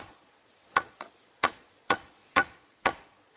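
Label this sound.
hammering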